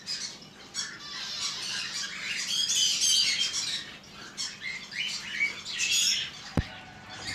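Green-cheeked conures (pineapple and yellow-sided colour forms) squawking and chirping in a run of short, high calls. One sharp knock on the wooden nest box comes near the end.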